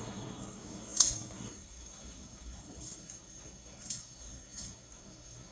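Small clicks of fingerboard hardware being worked by hand as a lock nut is spun onto a wheel axle. There is one sharp click about half a second in, then a few fainter ticks spaced out.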